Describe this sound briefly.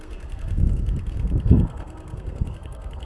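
Low rumbling noise on a handheld camera's microphone while walking outdoors.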